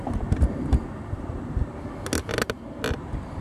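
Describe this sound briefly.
Steady low rumble of road traffic and outdoor air, broken by scattered clicks and low thumps.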